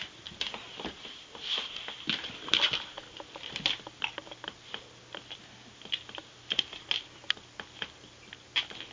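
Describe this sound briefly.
Two dachshunds play-fighting: light scuffling and scattered clicks of their mouthing and scrambling.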